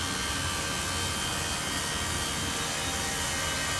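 Small right-angle disc sander running steadily, its abrasive pad rubbing across the surface of an aluminum propeller blade to sand out nicks and marks. The sound is an even hiss with a faint high whine.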